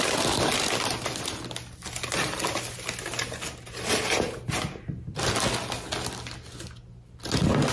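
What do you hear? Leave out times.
Crinkle-cut paper shred and its plastic bag crinkling and rustling as handfuls are pulled out and dropped into a cardboard gift box.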